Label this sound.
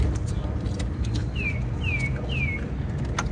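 bird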